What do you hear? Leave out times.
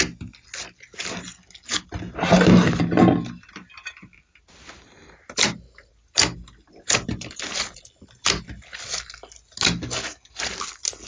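Hands squeezing and kneading a large batch of slime, giving sticky squelches and irregular sharp pops and clicks.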